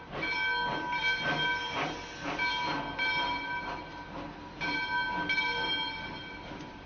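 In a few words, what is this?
steam locomotive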